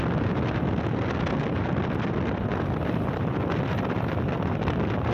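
Wind buffeting the microphone: a loud, steady rushing noise.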